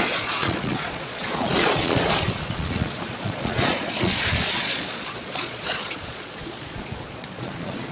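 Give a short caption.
Small waves washing in and sloshing around boulders in shallow surf, swelling and easing several times.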